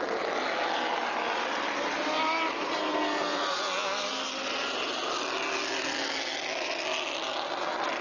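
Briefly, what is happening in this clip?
Race car engines running on the circuit, a steady wash of engine noise whose pitch swells and falls as cars pass, with spectators' voices mixed in.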